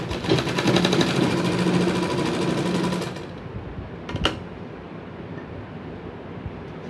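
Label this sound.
sewing machine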